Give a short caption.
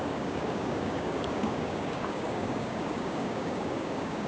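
Fast, shallow mountain river rushing over rocks and riffles: a steady, even rush of water.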